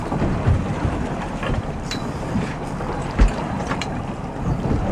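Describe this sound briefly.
Wind buffeting the microphone on an open boat at sea, with sea water moving around the hull and a few sharp knocks.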